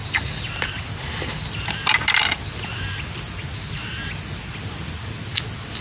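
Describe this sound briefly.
Eating at a camp table: short clicks of chopsticks and spoon against an earthenware bowl and dishes.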